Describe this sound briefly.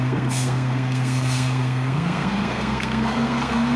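Garbage truck engine running steadily.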